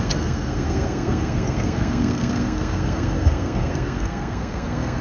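Steady road traffic in the background, with a few light clicks and one knock a little past halfway as a BMX handlebar is handled and set in its stem clamp.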